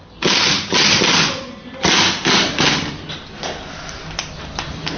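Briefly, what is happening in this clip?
Workshop tool noise from work on a scooter engine: short noisy strokes in quick groups of two and three.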